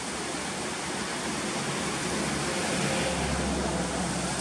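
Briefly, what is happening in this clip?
Floodwater of the Koshi River at danger level rushing and churning past the barrage, a steady, even rush of water.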